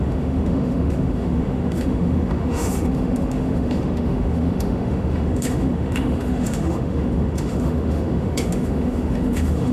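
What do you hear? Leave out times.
Close-up eating sounds of rice vermicelli noodles and sliced beef: soft chewing and mouth noises with scattered sharp clicks of chopsticks against a ceramic bowl, over a steady low hum.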